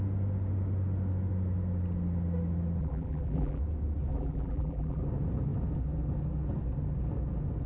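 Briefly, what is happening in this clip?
Cessna 180's six-cylinder piston engine and propeller droning steadily inside the cabin on landing approach.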